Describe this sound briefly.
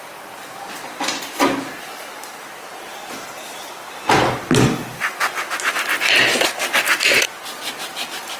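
Kitchen utensils and dishes being handled: an irregular run of knocks, clinks and scrapes on a wooden surface, with stretches of quick fine ticking and a few louder knocks.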